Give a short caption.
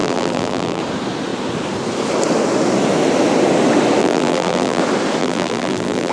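Ocean surf breaking and washing up the beach, with wind on the microphone.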